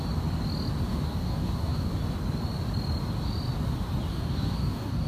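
Insects trilling in a thin, high band that rises and falls every second or so, over a low, steady outdoor rumble.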